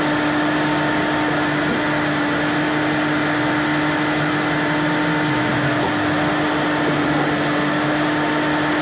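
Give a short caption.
Engine of road-paving machinery running steadily at a constant pitch.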